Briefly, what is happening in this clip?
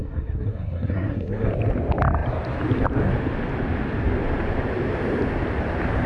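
Whitewater rapids rushing and splashing around an inflatable raft, heard close up with some wind buffeting.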